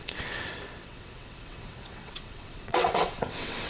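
A few light metallic clicks and clinks from small steel tooling being handled by hand, with a short cluster of sharper clicks about three seconds in.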